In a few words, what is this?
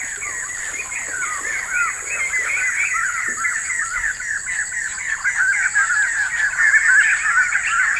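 birds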